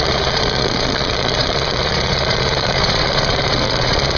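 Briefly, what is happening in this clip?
British Seagull 40 single-cylinder two-stroke outboard motor running steadily with its propeller churning water in a test tank.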